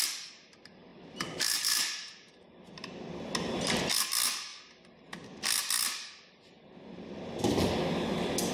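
Cordless impact driver zipping in seat track bolts in four short bursts of rattling hammering, with quiet gaps between them. A steady background noise comes up near the end.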